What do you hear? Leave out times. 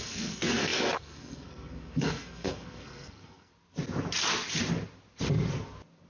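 A plastic basket knocking and clattering on a tile floor as a husky pulls it down and rummages in it.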